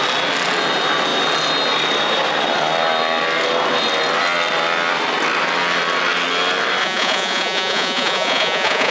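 Many motorcycles and scooters passing in a dense convoy, their small engines running and revving over one another in a steady din. A thin, steady high tone sounds through most of it.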